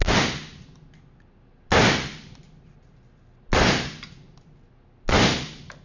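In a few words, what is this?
suppressed rifle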